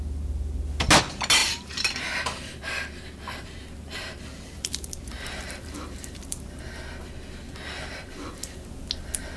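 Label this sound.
dishes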